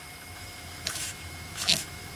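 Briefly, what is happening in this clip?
Posca paint marker drawing on paper: about a dozen short scratchy strokes of the tip at irregular intervals, over a faint steady background hum.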